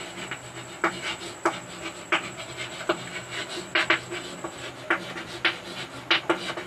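Someone writing by hand: a string of short, irregular scratching strokes, roughly one to two a second.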